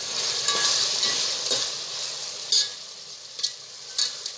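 Chicken mince and ginger-garlic paste sizzling in hot oil in a metal pot while a steel slotted spoon stirs it, knocking and scraping against the pot about five times, loudest a little past halfway. The sizzle dies down after about three seconds.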